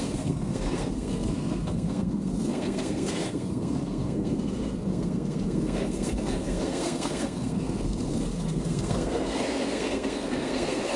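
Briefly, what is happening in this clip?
Steady rush of wind buffeting the camera's microphone at speed, mixed with the scrape of a snowboard sliding over groomed piste snow.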